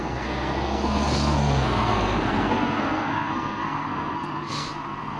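A car passing on the road alongside: its engine and tyre noise swells to a peak about one and a half seconds in and then fades away, over a steady background of traffic and rolling noise.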